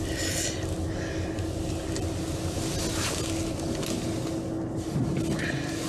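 Car engine and tyre noise heard from inside the cabin while driving: a steady hum with a few faint clicks.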